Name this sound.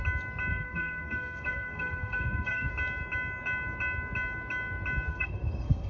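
crossing bell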